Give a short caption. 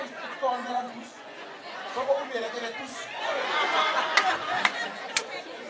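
Speech and chatter: a man talking over a microphone amid crowd chatter.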